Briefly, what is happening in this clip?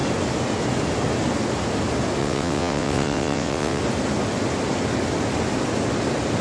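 Water rushing over small rocky cascades into a shallow stream pool: a steady, even roar of falling and churning water.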